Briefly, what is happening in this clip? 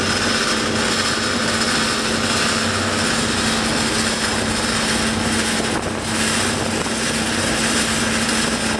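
Steady drone of a ship's engine with a constant hum and a pulsing low throb, under wind on the microphone.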